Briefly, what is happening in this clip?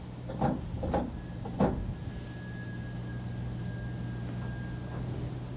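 ER2T electric train running, with a steady low hum.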